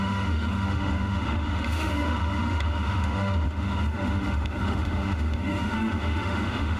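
Yamaha WaveBlaster jet ski's two-stroke engine running steadily under way, heard from the handlebars.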